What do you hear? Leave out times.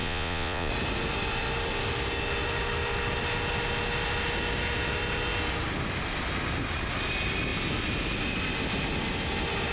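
Talaria Sting R electric dirt bike being ridden: a thin motor whine that rises and falls gently with speed, under a steady rush of wind noise on the microphone.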